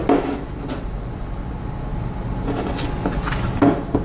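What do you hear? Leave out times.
Smartphones being handled on a wooden desk: the metal-bodied HTC One knocking lightly against the larger Huawei Ascend Mate and the desk as it is shifted and lifted off.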